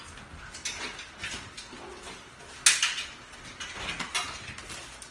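Pets' claws scrabbling and scraping at a window and its frame, an irregular clatter with one sharp knock about three seconds in.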